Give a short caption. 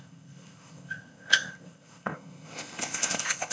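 Metal tool handling on a bicycle's rear end, from a derailleur hanger alignment gauge being moved around the wheel to check a bent hanger.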